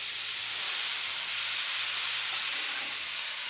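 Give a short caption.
Boiled broccoli rabe sizzling in hot garlic and oil in a sauté pan on a gas burner, a steady frying hiss.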